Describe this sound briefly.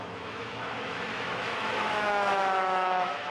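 A Mazda Roadster (MX-5) race car's four-cylinder engine passing by at speed.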